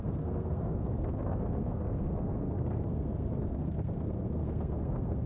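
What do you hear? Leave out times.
Kawasaki Vulcan 900's V-twin engine running steadily while the motorcycle is ridden along at a gentle pace.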